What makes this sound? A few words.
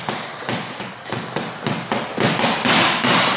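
punching bag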